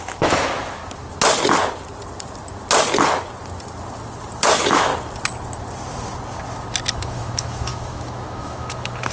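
Semi-automatic pistol fired strong-hand only: three loud, sharp shots about a second and a half apart, each with a short echo, after a softer report just after the start. A few light clicks follow near the end.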